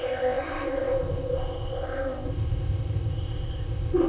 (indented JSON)
{
  "title": "Mladinska, Maribor, Slovenia - late night creaky lullaby for cricket/12",
  "date": "2012-08-19 23:30:00",
  "description": "cricket outside, exercising creaking with wooden doors inside",
  "latitude": "46.56",
  "longitude": "15.65",
  "altitude": "285",
  "timezone": "Europe/Ljubljana"
}